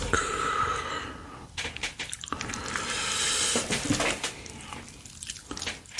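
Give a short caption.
Close-miked eating of a spicy whelk, cucumber and thin wheat noodle salad: noodles slurped from chopsticks.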